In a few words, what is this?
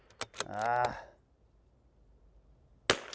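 rifle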